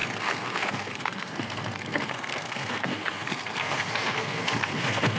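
Fat-tyre electric mountain bike rolling over a dirt and gravel road: tyres crunching on the loose surface with scattered sharp clicks and rattles.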